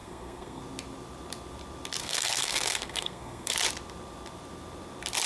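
Plastic packaging crinkling and rustling as it is handled, in a few short bursts; the longest and loudest lasts about a second near the middle, with a shorter one just after.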